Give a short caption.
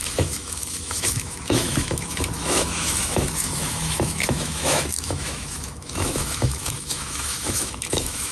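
Disposable plastic glove crinkling and crumbly ground-peanut and raisin mixture rustling as a hand squeezes and kneads it in a bowl, in irregular crackles and rustles.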